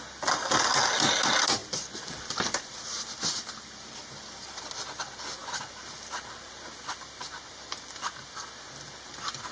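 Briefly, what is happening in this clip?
Small metal clicks and rattles as a washer and nut are fitted by hand onto the bolt of a Murphy bed lock.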